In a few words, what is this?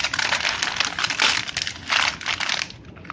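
plastic packaging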